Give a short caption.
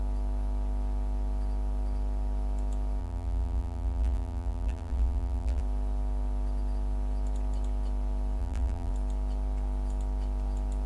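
A truck engine running steadily, heard as a constant low drone with a stack of even tones that never change in pitch. Faint, scattered light ticks sit on top.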